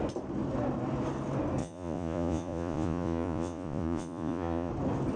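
Shaft-mounted abrasive wheel running steadily with a constant low hum while stainless steel latch plates are ground against it, with a few sharp clicks along the way.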